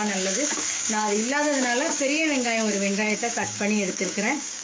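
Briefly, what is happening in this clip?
Diced red onions sizzling in hot oil in a pan, a steady hiss that starts as they go in, with a person talking over it for most of the time.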